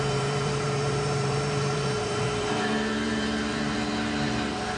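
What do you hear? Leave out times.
Tormach PCNC 1100 CNC mill roughing a deep pocket in aluminium with an end mill under flood coolant: a steady spindle whine with coolant spray and chip clatter. Lower tones come in and drop out several times as the cut moves on.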